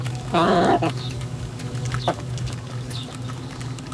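Domestic hens calling as they feed, with one louder drawn-out call about half a second in and short high chirps and small clicks scattered through.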